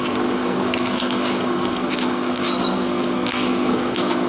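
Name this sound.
card pack wrapper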